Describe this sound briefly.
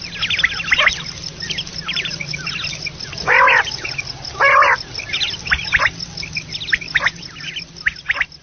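Quail (batair) calling over and over: a quick, irregular string of short chirps and squawks.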